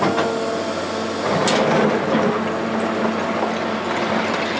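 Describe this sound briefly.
Link-Belt 2800 tracked excavator working a pile of broken rock: its diesel engine runs steadily under hydraulic load while rock and steel clatter and knock irregularly, louder in several stretches as the bucket digs and dumps.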